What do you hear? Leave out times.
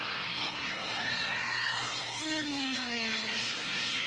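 Several air-cooled two-stroke racing kart engines running on the track, their pitch rising and falling as they accelerate and lift off through the corners, with more than one engine heard at a time.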